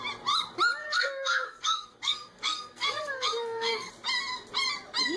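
Puppies whining and yelping: a quick series of short, high cries, about three a second, with a few longer, lower whines that rise and then hold.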